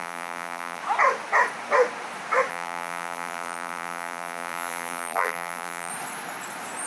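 A dog barking: a quick run of about five short barks, then a few more about four and a half seconds in, over steady background noise.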